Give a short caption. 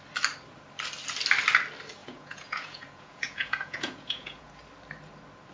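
Small plastic toy-car parts clicking and tapping as they are picked up and handled.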